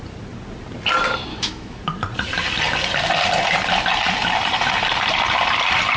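Sparkling water poured from a glass bottle into a tumbler, fizzing and crackling, louder as the pour goes on from about two seconds in. A few short clicks come just before it.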